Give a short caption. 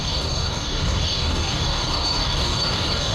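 Boeing 747 freighter's four jet engines running steadily as it taxis: a constant deep rumble with a thin high whine over it.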